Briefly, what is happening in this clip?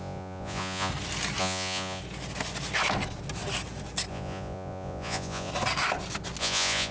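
Food containers being handled and moved about in a refrigerator: scattered scrapes, rustles and clicks of plastic tubs and cartons.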